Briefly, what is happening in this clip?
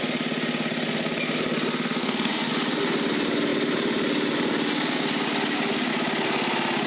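Bolens lawn tractor engine running steadily.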